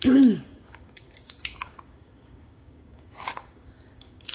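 A small cardboard product box being opened and its contents handled: scattered light clicks and short scrapes of cardboard and packaging. A brief voiced sound, falling in pitch, comes about half a second in and is the loudest thing.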